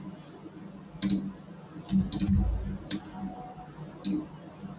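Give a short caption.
Computer mouse clicks, faint, sparse and irregular: about ten single clicks, a few of them close together.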